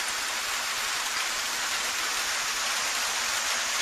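Light rain falling, a steady even hiss.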